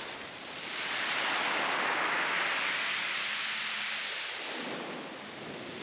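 A wave washing up a shingle beach. The rushing hiss of water through the pebbles swells about a second in, holds, and fades away after about five seconds.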